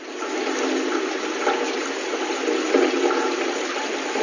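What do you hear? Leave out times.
Steady rushing of storm water churning through a street storm drain.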